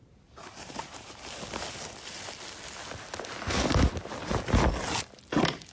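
Rustling of a fabric carrying bag and crinkling of plastic bubble wrap as they are handled, with a few louder bumps and scrapes about four to five and a half seconds in.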